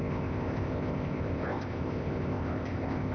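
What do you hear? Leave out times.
John Deere 4020 tractor running steadily under load while pulling a New Holland 315 Hayliner square baler that is baling hay, a constant engine drone mixed with the baler's working machinery and faint scattered clicks.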